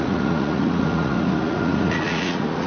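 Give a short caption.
Excavator's diesel engine running steadily under load as it lifts a steel trench shoring box on chains, heard from inside the cab: a continuous low drone with a few brief hisses.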